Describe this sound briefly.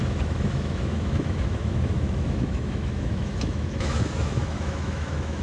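Truck engine and road noise heard from inside the cab while driving at a steady speed: a constant low drone.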